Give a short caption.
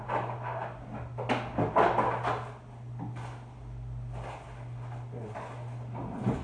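Off-microphone rummaging for scissors: drawers and cupboards opened and shut in several separate bursts of knocks and scrapes, over a steady low hum.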